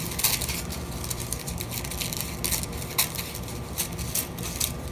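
Small scissors snipping through a folded stack of tissue paper: a series of faint, crisp snips.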